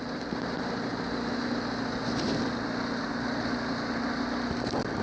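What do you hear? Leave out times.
Johnson 90 hp V4 outboard motor running steadily as the boat cruises, a steady hum under the rush of wind over the microphone.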